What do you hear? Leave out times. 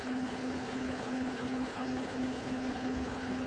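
Steady pulsing hum inside a passenger train carriage as it pulls slowly away from a station.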